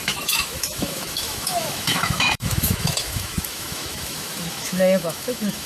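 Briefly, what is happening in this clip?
Raw marinated meat being threaded onto metal kebab skewers: wet squelching of the meat and clicks of the steel skewer.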